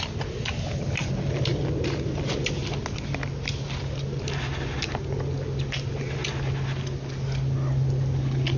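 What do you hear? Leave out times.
A man chewing and eating cooked fish by hand, with many small scattered clicks and smacks of mouth and fingers.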